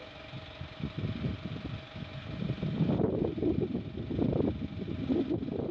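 A truck's diesel engine running, growing louder about halfway through and cutting off abruptly near the end.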